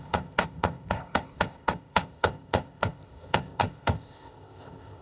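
A hammer striking fast and evenly, about four blows a second, with about eighteen blows before they stop a little over three and a half seconds in. The blows are knocking a tight BMW E65 front stabilizer bar mounting loose so it can come off.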